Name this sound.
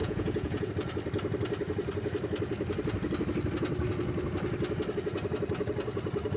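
boat engine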